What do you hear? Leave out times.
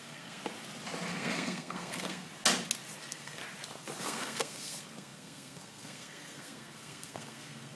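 Plastic fashion dolls being moved about by hand, rustling and knocking lightly against each other.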